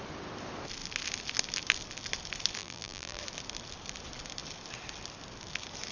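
A quiet, even campfire hiss, then from about half a second in asparagus frying in coconut oil in a titanium pan on the fire: a steady high sizzle with frequent sharp pops and crackles.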